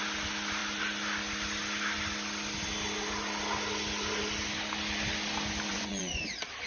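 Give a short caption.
Pressure washer running steadily, its motor hum under the hiss of the water jet hitting a plastic shotgun stock as it strips the paint.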